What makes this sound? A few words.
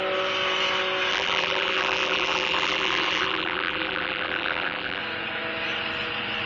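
engine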